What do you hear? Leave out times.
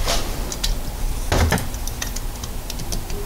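Light, scattered metal clicks and taps of a screwdriver and small parts on a Weber 32/36 carburetor body as a screw is driven in to fit the choke cable clamp to the throttle linkage.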